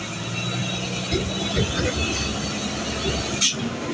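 Loaded Hino truck's diesel engine running steadily at low revs as the truck crawls forward, with one sharp click about three and a half seconds in.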